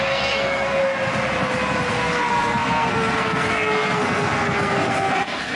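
Stadium siren sounding to mark a touchdown: one long tone that slowly falls in pitch and stops about five and a half seconds in, over steady crowd noise.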